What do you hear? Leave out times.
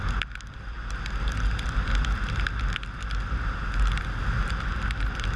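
Motorcycle ridden on wet roads in the rain, heard from a helmet-side camera: steady wind rush and a low engine rumble, with raindrops ticking on the camera.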